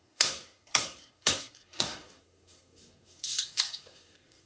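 Repeated sharp knocks, four about half a second apart, like something being struck hard. A low steady hum then sets in, with two lighter clicks about three and a half seconds in.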